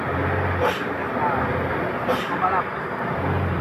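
Engines of a truck and a small pickup coming up the road, a steady low drone over tyre noise that grows a little louder near the end.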